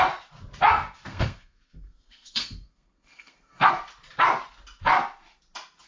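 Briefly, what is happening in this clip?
Dogs barking repeatedly in short volleys.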